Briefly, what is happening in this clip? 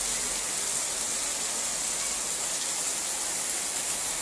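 Heavy rain falling steadily on roofs and paving, an even hiss with no letup.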